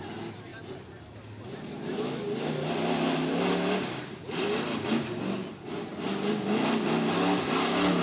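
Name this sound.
truck engine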